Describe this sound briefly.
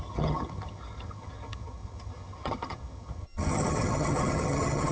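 Dashcam recording of a motorway crash.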